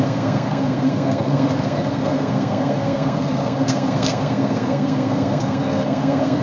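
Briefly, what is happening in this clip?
A steady low hum with a few held low pitches, under scattered faint clicks and rustles as hands roll pieces of dough into balls on baking paper.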